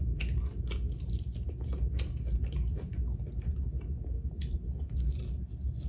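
Close-up chewing and biting on fried chicken wings, with many small irregular crunches and wet mouth clicks.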